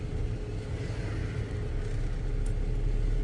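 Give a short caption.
Car engine and road rumble heard inside the cabin while driving slowly, with a constant hum.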